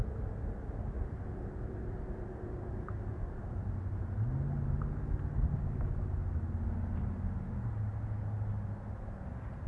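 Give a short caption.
Wind buffeting the microphone with a loud, low, fluttering rumble.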